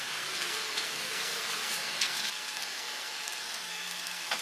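Oil sizzling steadily on a flat-top griddle under raw coiled scallion pancakes, with a couple of sharp clicks, about two seconds in and near the end.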